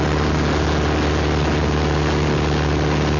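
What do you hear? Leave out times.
Piper PA-17 Vagabond's engine and propeller running steadily in flight, heard from inside the cockpit.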